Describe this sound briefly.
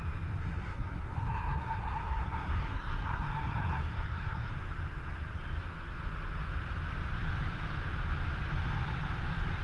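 Wind rushing over the microphone of a camera on a paraglider in flight: a steady, heavy rumble, with a few faint wavering whistles at times.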